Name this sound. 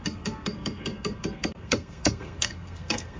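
ticking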